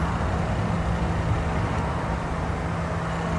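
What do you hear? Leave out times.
Steady distant roar heard outdoors at night, with a low hum running under it; the source was never identified, though a jet afterburner is one possibility raised.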